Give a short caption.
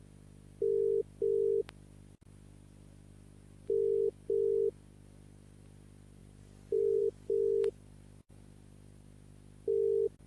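Homemade mock emergency alert tone, said to be the South African and Brazilian alerts played in reverse.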